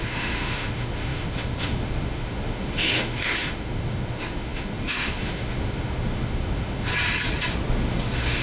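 Small steel bolts and nuts and an aluminium mounting plate being handled during assembly, giving a few light metallic clicks and scrapes: a pair about three seconds in, one about five seconds in, and a cluster near the end.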